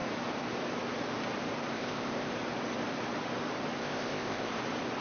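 Steady, even hiss of background noise with no distinct events: room tone and microphone hiss between speech.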